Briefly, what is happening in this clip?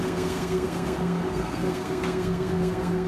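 Indoor room tone.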